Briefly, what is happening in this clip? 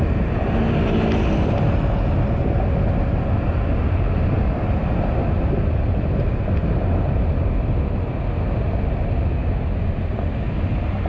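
Steady road and engine noise of a car driving at night.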